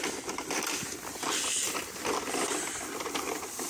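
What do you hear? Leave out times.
A large coil of black polyethylene irrigation pipe being rolled over dry grass and paying out, with irregular crackling, rustling and clicking as the plastic coils rub and the grass is flattened.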